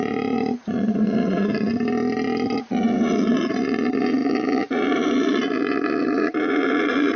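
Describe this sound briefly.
Howler monkey roaring: one long, loud, rough call held on.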